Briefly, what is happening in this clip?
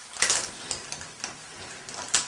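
Irregular clicking and clattering of a hand-held object being handled.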